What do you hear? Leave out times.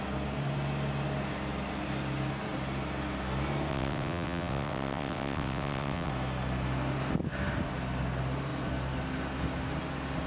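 Steady airport ambience: a low engine hum with several steady tones under a broad wash of noise. There are no distinct events.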